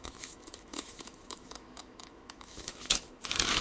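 Rustling and crinkling of a paper store circular being handled, with small ticks throughout and a louder rustle near the end.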